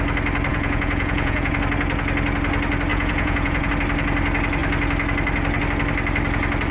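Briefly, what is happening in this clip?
Motorboat engine running steadily at an even pitch, with a constant low hum.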